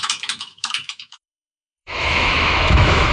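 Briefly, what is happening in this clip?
Tennis ball struck by rackets in an echoing indoor hall.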